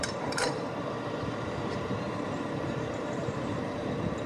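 Two sharp metallic clinks less than half a second in, from the loader crane's hook and lifting rigging being handled, over the steady running of the crane lorry's engine.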